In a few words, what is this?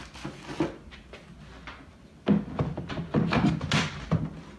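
cordless screwdriver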